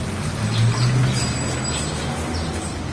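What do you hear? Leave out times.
Water pouring and trickling from a plastic watering can onto potted plants, over a steady low hum.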